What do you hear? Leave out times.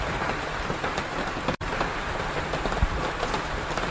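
Steady rain falling, with many scattered drops ticking on surfaces.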